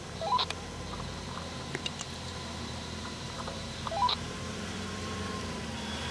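Nissan Navara dual-cab ute's engine running steadily at low revs as it crawls up a muddy track. Two short, loud rising chirps stand out, one near the start and another about four seconds later.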